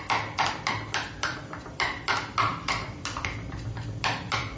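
A spoon clicking against the side of a ceramic bowl while stirring melted chocolate, in a steady rhythm of about three clicks a second.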